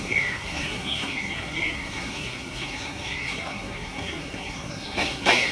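Birds chirping, a run of short falling notes repeated several times a second, over a steady low rumble. A brief loud burst of noise comes near the end.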